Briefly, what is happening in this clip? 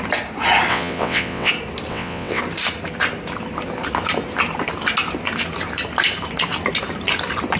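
Close-up mouth sounds of people eating roast chicken and rice by hand: wet chewing and lip smacks, many irregular clicks.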